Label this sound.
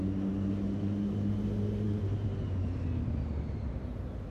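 propeller aircraft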